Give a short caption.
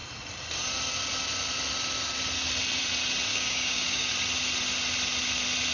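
Cordless drill running steadily, a twist bit boring through a metal awning pole.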